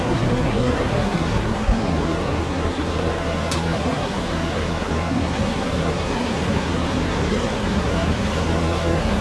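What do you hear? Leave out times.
Water-damage drying equipment, commercial dehumidifiers and an air mover, running steadily: an even rushing noise over a low hum.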